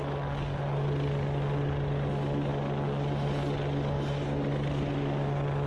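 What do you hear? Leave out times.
Helicopter running on a ship's helideck: a loud, steady drone with a strong low hum and a stack of steady higher tones, unchanging throughout.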